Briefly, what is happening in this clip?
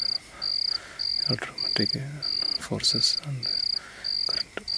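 Cricket chirping steadily.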